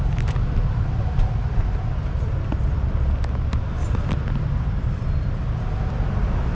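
Street traffic: a steady rumble of motor vehicles on the road close by, with a few short light clicks over it.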